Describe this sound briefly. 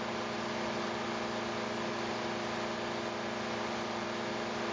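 Old circular sawmill running between cuts: the big circular saw blade spins free and the belt-driven mill hums steadily with several held tones.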